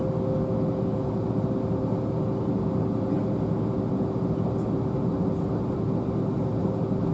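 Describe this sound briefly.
Steady airliner cabin noise while taxiing, with the jet engines at idle. It is a constant low rumble with two steady humming tones over it.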